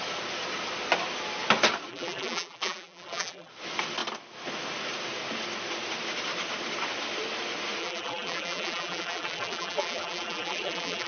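A steady rushing hum, with a few sharp clicks in the first two seconds and the hum dipping and breaking up for about two seconds a little later.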